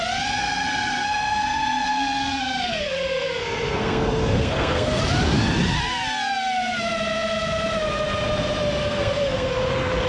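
Motors and propellers of a 5-inch FPV quadcopter, heard from onboard, whining with throttle changes. The whine holds high at first, drops about three and a half seconds in under a rush of wind, climbs back and settles into a steady pitch, then dips sharply near the end.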